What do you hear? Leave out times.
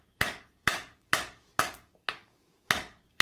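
Hand hammer striking a hot bar on a steel anvil, drawing out a taper.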